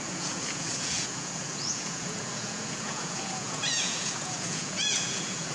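Baby macaque giving two short, high-pitched squeaks about a second apart, over a faint outdoor background.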